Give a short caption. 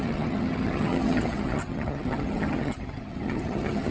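Diesel engine of a Kobelco Yutani crawler excavator running steadily under load as the boom and bucket dig into dirt, with a few brief dips in level along the way. The engine has just been rebuilt, and the digging is its load test.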